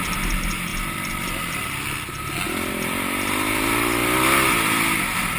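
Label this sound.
motocross bike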